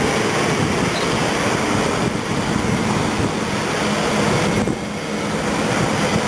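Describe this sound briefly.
Caterpillar D8R bulldozer and twin-engine Caterpillar 637E scraper, their big diesel engines running hard under load as the dozer push-loads the scraper through sand.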